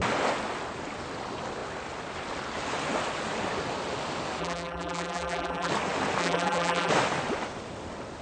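Surf washing onto a sandy beach: a steady rush of waves that swells twice, once about three seconds in and again near the end, then cuts off.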